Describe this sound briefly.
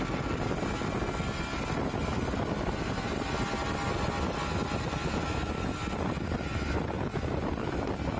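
Honda Varadero 125's small V-twin engine running on a mountain road ride, with heavy wind rush over the microphone.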